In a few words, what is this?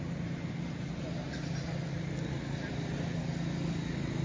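engine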